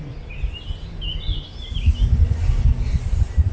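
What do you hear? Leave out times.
Woodland songbirds singing, with several short, quick descending trilled phrases, over a steady low rumble.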